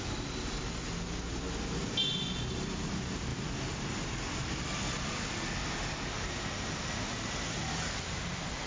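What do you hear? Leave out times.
Steady road traffic beneath an elevated highway: cars and motorcycles passing on a wet road.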